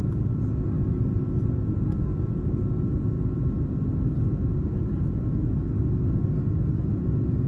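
Airliner's engines heard from inside the cabin: a loud, steady rumble with a steady hum running through it.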